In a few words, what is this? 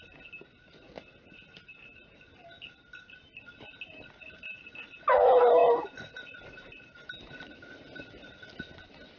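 dog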